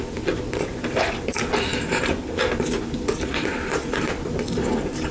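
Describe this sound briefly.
A mouthful of sushi being chewed close to the microphone, heard as faint, irregular soft clicks and smacks of the mouth.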